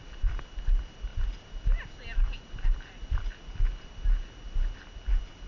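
Footsteps of a hiker walking on a gravel trail, a steady rhythm of low thuds about two a second, with light taps from trekking poles.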